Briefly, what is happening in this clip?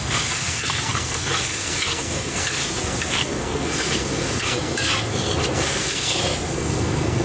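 Metal spatula scraping and clanking against a steel wok while prawns, meat and vegetables sizzle over high heat: stir-frying. A steady low hum runs underneath.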